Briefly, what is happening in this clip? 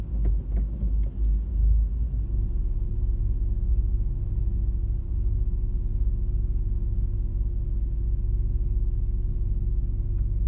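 Car engine idling, heard from inside the cabin while stopped: a steady low rumble.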